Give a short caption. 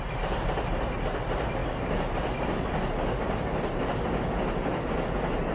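Electric passenger train running past on the line.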